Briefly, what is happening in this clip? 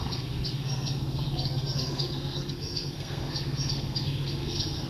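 GE CC206 diesel-electric locomotive's engine running at low power as the freight train approaches slowly, a steady low tone growing gradually louder. Birds chirp throughout.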